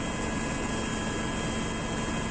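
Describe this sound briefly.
Steady cabin noise of a turbine-powered aircraft on its landing approach: a constant roar with several steady whining tones, unchanging throughout.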